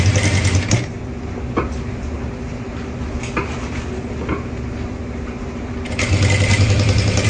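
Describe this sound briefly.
Industrial sewing machine stitching a sleeve seam in two runs.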